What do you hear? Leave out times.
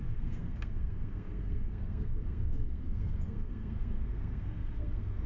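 Scania OmniLink CK270UB city bus under way: its diesel engine's hum slowly rises and falls in pitch as the bus speeds up and slows, over a steady low road rumble.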